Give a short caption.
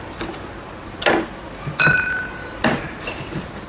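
Cocktail barware being handled.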